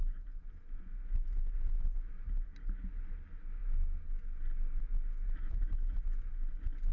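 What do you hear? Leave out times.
Downhill mountain bike ridden fast over a dirt trail: a steady wind rumble on the helmet camera's microphone, with tyre noise on the dirt and frequent clicks and rattles from the bike over bumps.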